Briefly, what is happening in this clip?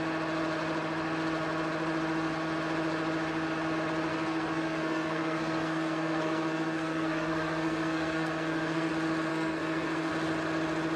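A few light clicks and knocks.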